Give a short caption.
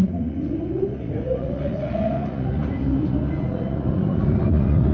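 Electric tram pulling away.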